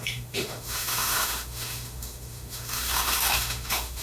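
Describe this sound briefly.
A person crunching and chewing Fritos Chili Cheese corn chips, heard as a faint run of irregular crisp crunches.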